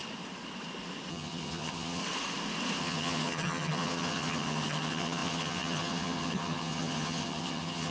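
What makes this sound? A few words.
river rapids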